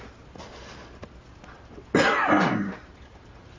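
A person clears their throat with one short cough about halfway through; before and after it there is only faint room noise.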